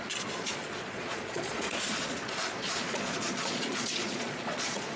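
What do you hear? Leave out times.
Kittens scrambling around and into a cardboard box, their paws and claws making a run of small scratches, taps and clicks on the cardboard and the pen floor.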